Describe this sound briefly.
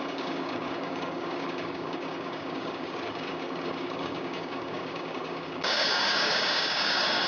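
British Rail Class 03 diesel shunter's Gardner eight-cylinder engine running steadily, heard close up from inside the cab.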